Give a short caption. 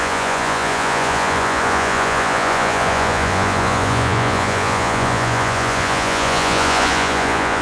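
City road traffic: cars driving through an intersection, with steady road noise.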